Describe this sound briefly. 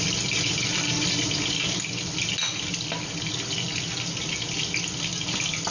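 Garlic sizzling in hot cooking oil in a pan: a steady hiss with scattered small crackles.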